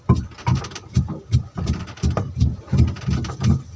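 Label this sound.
boat engine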